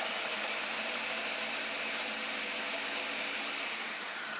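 Ninja blender running at full speed, its blades grinding Oreo cookies into crumbs. It starts abruptly and is switched off about four seconds in, its pitch falling as the motor spins down.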